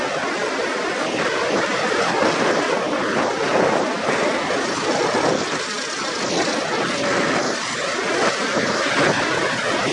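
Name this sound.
truck stop ambience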